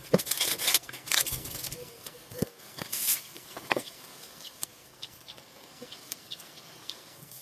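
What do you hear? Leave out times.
Food-preparation handling sounds: scattered knocks, clicks and rustling as corn is handled and set into a pan of boiled crayfish.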